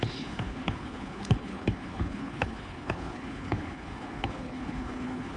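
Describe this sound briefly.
Stylus tip tapping and ticking on a tablet's glass screen during handwriting.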